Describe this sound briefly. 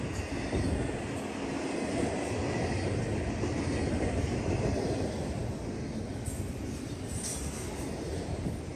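A train rolling past with a loud, steady rumble, its steel wheels clicking over the rail joints in an even rhythm.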